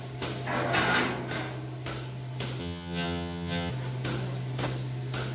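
Milking-parlour machinery running: a steady low hum from the vacuum system, with the rhythmic hiss-and-click of the milking-machine pulsators, about two a second.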